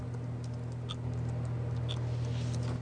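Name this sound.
clock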